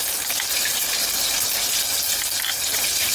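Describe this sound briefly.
Bone-in beef short ribs deep-frying in hot oil: a steady sizzling hiss with scattered sharp pops and crackles.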